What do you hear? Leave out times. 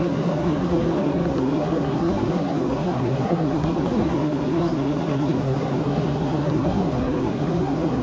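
Steady cabin noise of a Boeing 737 in flight: the engines and the airflow over the fuselage make a continuous low drone that does not change.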